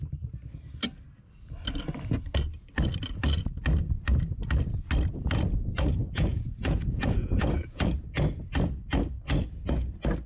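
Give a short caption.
Rubber mallet striking a steel strap hinge clamped in a bench vise, bending it over.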